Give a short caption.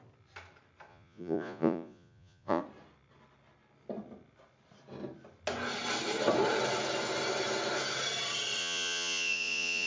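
Clicks and taps from hand-adjusting the bandsaw's blade guide.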